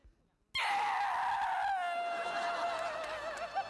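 A young woman's long, loud wailing cry of "Dad!" (爹), starting suddenly about three-quarters of a second in, sliding slightly down in pitch and then wavering in a sobbing tremble near the end: a staged, theatrical cry of grief.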